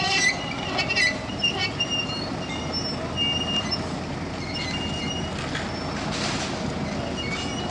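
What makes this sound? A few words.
heavy vehicle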